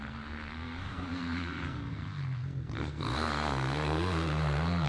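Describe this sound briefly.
Motocross dirt bikes revving hard through the turns and down the straights, engine pitch rising and falling with each gear change and throttle blip.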